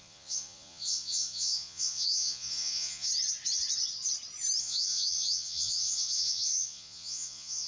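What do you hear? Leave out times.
Male purple sunbird singing.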